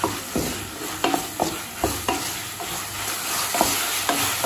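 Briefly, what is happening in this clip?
Chopped vegetables sizzling in hot oil in a non-stick pan while a wooden spatula stirs them.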